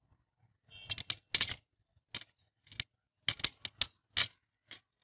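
Small steel screws clicking and tapping against a screwdriver's tip and a sheet-steel tray as the freshly magnetized tip picks them up: about a dozen sharp, irregular clicks.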